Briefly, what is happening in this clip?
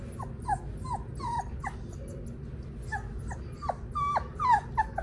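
Young puppy whimpering: a string of short, high cries, each falling in pitch, in two bursts.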